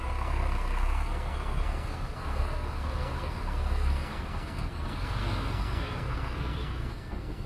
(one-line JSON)
{"title": "Saundatti, Saundatti road, crossroad", "date": "2011-01-22 19:57:00", "description": "India, Karnataka, road traffic, bus, rickshaw, binaural", "latitude": "15.77", "longitude": "75.11", "altitude": "681", "timezone": "Asia/Kolkata"}